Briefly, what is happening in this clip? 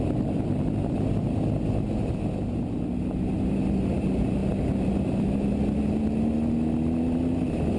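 Motorcycle engine heard from on board while riding a gravel track, its revs rising and easing off a few times as it pulls along.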